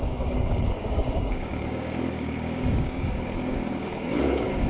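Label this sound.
motorcycle engine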